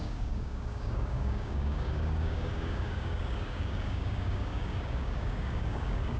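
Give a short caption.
Steady low rumble.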